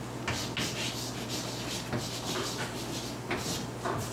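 Chalk scratching and tapping on a blackboard as Chinese characters are written: a quick, irregular series of short strokes.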